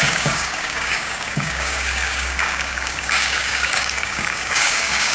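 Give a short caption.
Food frying in a pan with a steady sizzle.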